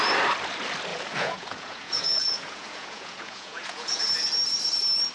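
Water splashing as a beluga surfaces, then beluga whistles: a short high steady whistle about one and a half seconds in and a longer one of over a second near the end.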